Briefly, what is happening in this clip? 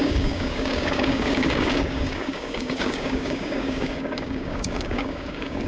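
Specialized Stumpjumper EVO mountain bike riding down a dirt trail: knobby tyres rolling over dirt and rock with a steady hum, and scattered knocks and rattles from the bike over bumps.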